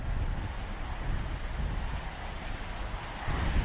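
Wind buffeting the microphone: a gusty low rumble that gets louder near the end.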